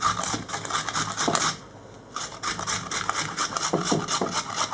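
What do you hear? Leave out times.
Carrot being grated on the coarse holes of a flat metal hand grater: rapid rasping strokes in four runs, with short pauses between them.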